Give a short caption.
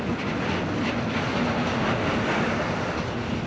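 Loaded tank wagons of a freight train rolling past close by, a steady rumble of wheels on rail with occasional sharp knocks over rail joints.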